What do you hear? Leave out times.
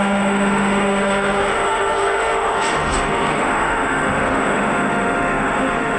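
Black + Decker 1.5 hp variable-speed pool pump speeding up to 2,000 RPM.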